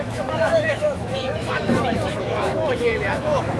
Puerto Lopez, Équateur - fish market